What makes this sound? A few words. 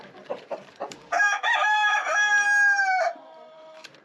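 chicken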